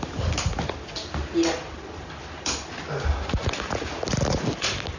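Handling noise of a handheld camera being moved about: irregular light clicks, knocks and rustles, coming more often in the second half.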